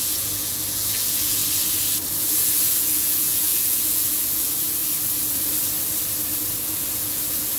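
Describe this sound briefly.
Butter with chopped onion, garlic and ginger sizzling steadily in a nonstick frying pan as a silicone spatula stirs them.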